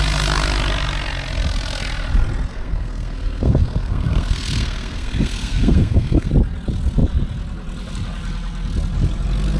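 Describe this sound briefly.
A light propeller aircraft's engine and propeller passing along the runway.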